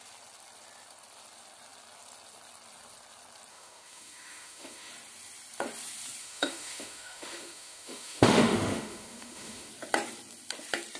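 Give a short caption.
Mutton curry sizzling steadily in a metal pot.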